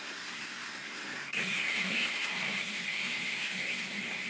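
Small electric drive motor and gearing of a model vehicle on the layout running: a steady high whirring hiss with a fine rattle of gears. It gets suddenly louder about one and a half seconds in.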